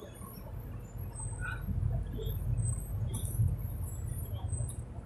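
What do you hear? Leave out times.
Close-up chewing of fried street food such as fish balls and kikiam.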